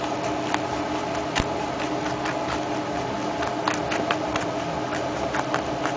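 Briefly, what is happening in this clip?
Baby rabbit nibbling a piece of carrot.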